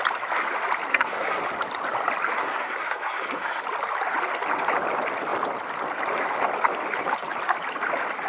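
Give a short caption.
Water lapping and splashing around a kayak on the river, a steady wash with scattered sharp drips and clicks at irregular times.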